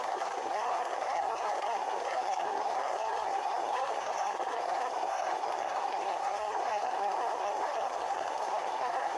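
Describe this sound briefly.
Steady rushing wind and road vibration of a bicycle rolling along a paved road, picked up by a bike-mounted GoPro camera; a dull, even, mid-pitched noise.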